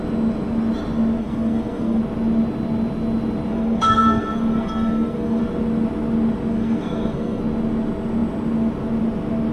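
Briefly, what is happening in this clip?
Steady mechanical hum of shipboard machinery in a steel corridor, with a low tone that wavers evenly.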